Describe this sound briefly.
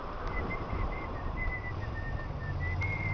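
Wind rush and road noise from a moving motorcycle, with its engine running underneath. Over it a person whistles a tune in short notes that step up and down in pitch.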